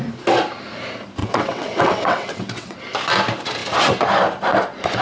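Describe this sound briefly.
Hands opening a sealed cardboard box of trading cards: irregular rustling, rubbing and scraping of plastic wrap and cardboard.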